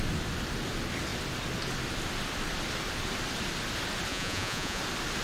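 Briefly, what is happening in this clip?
Steady rain falling.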